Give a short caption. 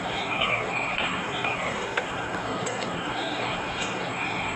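Wild songbirds chirping and calling on and off over a steady background hiss from a trail camera's microphone.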